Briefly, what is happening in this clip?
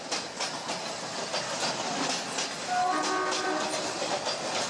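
Passing train.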